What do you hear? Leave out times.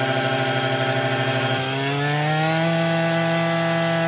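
Breville Nespresso Vertuo coffee machine running as it brews a cup of coffee, with a steady mechanical drone.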